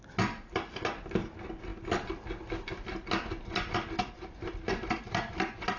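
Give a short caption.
A screwdriver driving a bracket screw into the Arctic Freezer 33 cooler's base, its shaft passing down through the metal heatsink fins.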